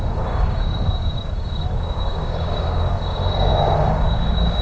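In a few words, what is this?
ambience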